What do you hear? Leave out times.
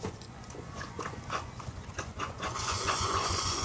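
Slurping the last of a chocolate shake through a plastic straw from a nearly empty cup.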